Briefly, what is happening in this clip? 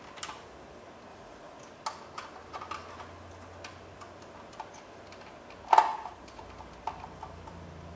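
Irregular sharp clicks and taps of a Phillips screwdriver against a plastic power window switch panel as the switch's three screws are backed out.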